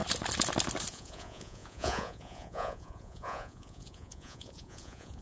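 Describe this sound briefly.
A dog eating snow.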